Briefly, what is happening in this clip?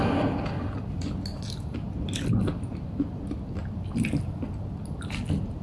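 Close-up mouth sounds of eating crispy glass-noodle funchoza with chicken: steady crunching and chewing with many small wet clicks.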